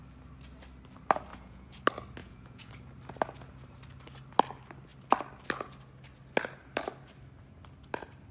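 A pickleball rally: sharp, hollow pops of paddles striking the plastic ball, about nine or ten at uneven spacing, coming quicker in the middle, with lighter ticks of the ball bouncing and shoes on the court between them.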